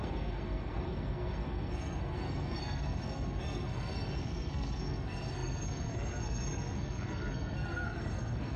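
Freight train rolling round a sharp curve: a steady low rumble of the cars, with thin, high steel-wheel flange squeal coming and going over it.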